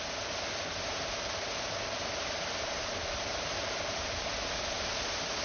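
Steady rushing of Toccoa Falls, a tall waterfall pouring down a rock face, under a faint steady hum. A few low thumps come near the end.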